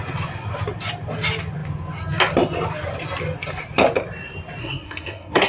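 Handling noise from a set-top box circuit board being turned over and laid down on a wooden workbench: scattered light knocks and clinks, the sharpest about three and a half seconds in, over a steady low hum.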